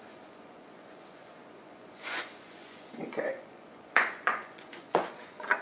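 Table salt tipped from a measuring cup into a glass mixing bowl of flour, a short rushing pour about two seconds in. Then several sharp clicks and knocks as the measuring cup and the salt canister are set down on a tiled counter.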